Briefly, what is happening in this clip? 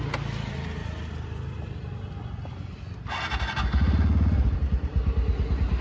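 TVS Ntorq 125 scooter's single-cylinder four-stroke engine being started.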